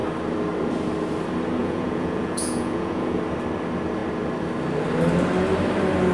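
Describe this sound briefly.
Scania K230UB city bus's rear-mounted diesel engine heard from inside the passenger cabin, running steadily as the bus drives.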